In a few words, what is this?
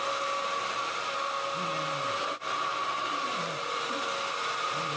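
vacuum cleaner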